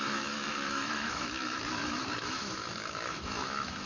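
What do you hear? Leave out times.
Racing quad's engine, heard from on board, revving up and down repeatedly under load, with a steady rushing noise over it.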